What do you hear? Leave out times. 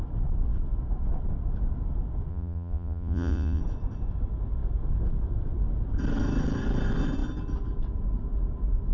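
Tram running along its rails, heard from the driver's cab.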